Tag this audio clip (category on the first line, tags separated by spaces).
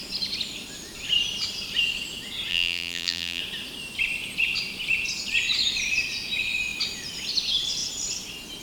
Soundscapes > Nature
raspberry-pi data-to-sound alice-holt-forest weather-data modified-soundscape Dendrophone sound-installation artistic-intervention phenological-recording natural-soundscape nature field-recording soundscape